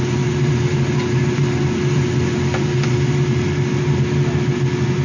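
Steady mechanical hum of a tabletop barbecue grill's ventilation fan, a constant drone with a low tone under a faint hiss, with two light clicks about halfway through.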